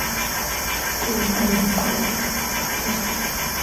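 Steady air-conditioning noise in a room with open windows: an even, constant hiss that sits under everything.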